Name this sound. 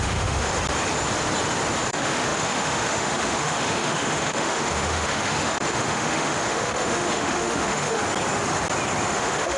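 tape hiss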